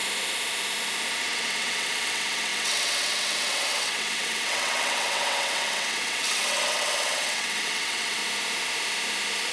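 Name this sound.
belt sander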